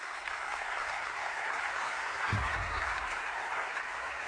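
Audience applauding steadily, with one short low thump nearly two and a half seconds in.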